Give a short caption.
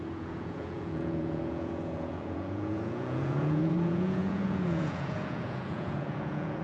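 2014 Fiat 500L's 1.4-litre turbocharged four-cylinder engine at full throttle in a 0-60 mph run, first pulling at a steady pitch.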